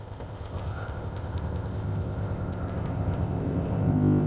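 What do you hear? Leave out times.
Detroit Diesel Series 60 engine of an MCI D4500 coach.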